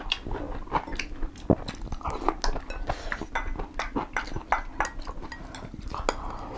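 Two people eating with chopsticks from porcelain bowls: many small irregular clicks of chopsticks against the bowls, with chewing.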